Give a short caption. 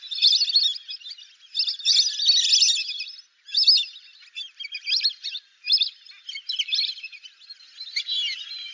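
A flock of fulvous whistling ducks calling, with many high whistled calls overlapping almost without a break.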